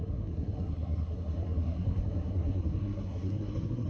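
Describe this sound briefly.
Honda NC700's parallel-twin engine running at low road speed through tight, leaned-over turns. Its note rises and falls a little with the throttle, over a steady low rumble.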